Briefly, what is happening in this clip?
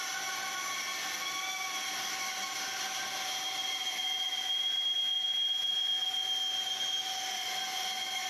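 Numatic vacuum dust extractor running steadily, hosed to an Axminster Craft bandsaw whose blade is cutting a curve through an inch-thick board.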